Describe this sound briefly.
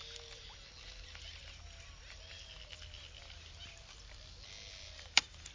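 Birds calling over a river: repeated high chirps and lower warbling calls, over a steady low rumble.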